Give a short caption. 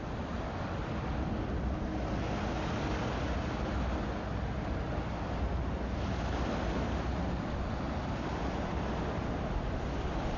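Sea water washing and wind buffeting the microphone.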